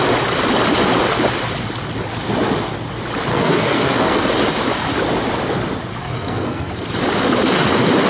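Small sea waves washing onto a pebble beach and drawing back, swelling and fading every few seconds.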